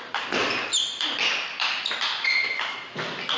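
Table tennis rally: a quick series of sharp clicks as the celluloid-type ball is struck by the rackets and bounces on the table. Short high squeaks, likely shoes on the sports floor, come in between.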